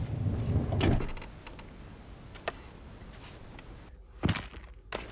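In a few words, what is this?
sliding door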